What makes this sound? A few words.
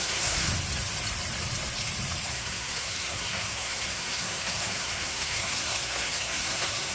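hailstorm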